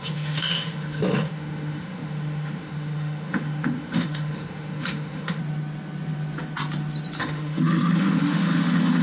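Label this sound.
can opener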